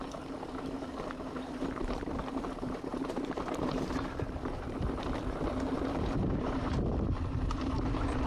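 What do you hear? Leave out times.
Electric mountain bike on the move on a trail: the drive motor's steady hum under the noise of Wolfpack Enduro tyres rolling over the ground, with frequent clicks and knocks from the bike over rough terrain.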